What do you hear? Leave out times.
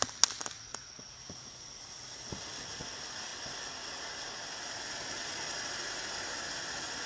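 Ground fountain fireworks spraying, with dense fast crackling for most of the time.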